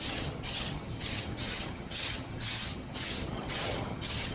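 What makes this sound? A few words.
aerosol spray can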